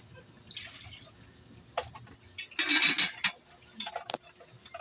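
Pot of shellfish and greens simmering in broth, bubbling with scattered pops and drip-like clicks, and a brief louder burst of rapid clicks about two and a half seconds in.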